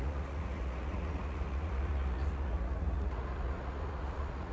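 Steady city street traffic noise with a heavy low rumble, recorded from a moving bicycle.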